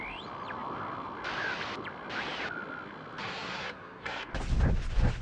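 Camera mounted on a dog's harness picking up handling noise as two dogs play-wrestle. There is quiet hiss with short breathy patches at first, then dense low thumps and rubbing from about four and a half seconds in as the dogs tussle against the camera.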